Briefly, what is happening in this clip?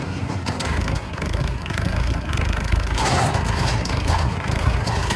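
Mahindra 475 DI tractor's diesel engine running with a heavy low rumble as it works with a loaded trailer.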